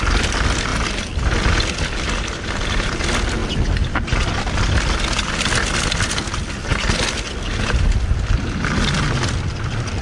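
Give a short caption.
Mountain bike riding fast down a dry dirt downhill trail: steady rush of wind on the action-camera microphone and tyre noise on dirt, with frequent knocks and rattles from the bike over bumps and landings.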